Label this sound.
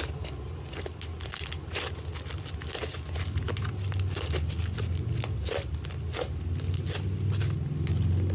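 slime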